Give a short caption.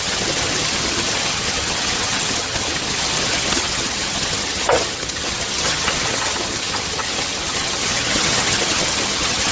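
Sliced mushrooms sizzling in oil in a frying pan as they sear, a steady hiss throughout.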